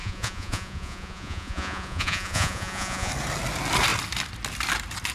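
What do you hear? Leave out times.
Skateboard wheels rolling over rough concrete with a steady low rumble, broken by several sharp clacks of the board hitting the ground during tricks.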